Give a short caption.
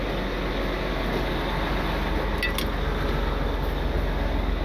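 Heavy wrecker's diesel engine idling steadily, with the hiss of a handheld propane torch thawing a frozen part on the truck.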